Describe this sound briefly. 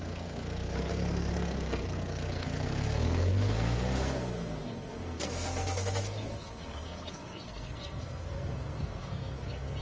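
Birds chirping over quiet open air.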